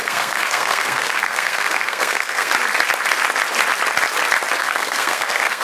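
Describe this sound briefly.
A theatre audience applauding, a dense and steady clapping that goes on without letting up.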